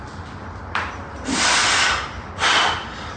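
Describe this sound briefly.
A weightlifter's forceful breaths: about five loud, quick hissing breaths in and out through the mouth, taken while standing under a heavy barbell to brace between back-squat reps.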